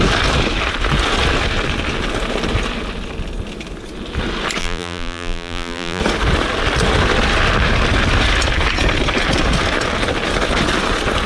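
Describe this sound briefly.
Wind buffeting the action-camera microphone: a heavy, gusting low rumble that swells and eases.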